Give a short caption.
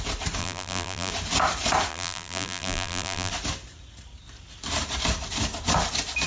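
Granny Smith apple being grated on a metal box grater standing in a metal pan: a repeated rasping scrape, stroke after stroke.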